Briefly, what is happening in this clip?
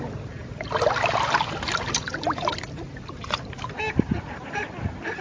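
Water splashing and sloshing in bursts as a plastic-bottle fish trap is pulled up out of a shallow pond.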